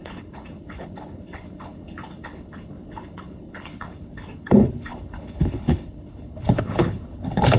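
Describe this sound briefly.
Plastic clicks, knocks and thuds of a Ninja blender's pitcher and lid being handled and locked into place, coming in scattered groups with quiet stretches between.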